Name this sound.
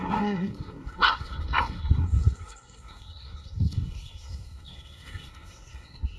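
dog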